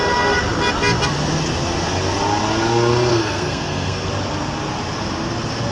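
Street noise of a protest march: vehicle engines running with a steady hum. About halfway through, a voice calls out briefly.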